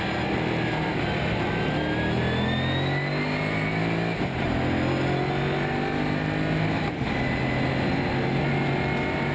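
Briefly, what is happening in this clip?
Lotus Esprit V8 race car's engine heard from inside the cockpit, revving hard up through the gears: the pitch climbs again and again, dropping back at each upshift.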